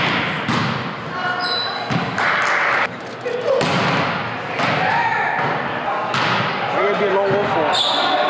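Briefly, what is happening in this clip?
A volleyball rally on a hardwood gym floor: the ball is struck again and again.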